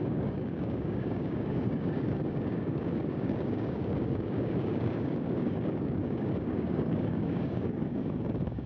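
Boeing 737-800's CFM56-7B turbofan engines running at taxi thrust: a steady noise with a faint high whine, mixed with wind buffeting the microphone.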